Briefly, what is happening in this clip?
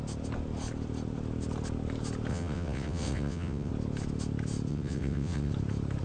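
Motorcycle engine running at low revs on a descent.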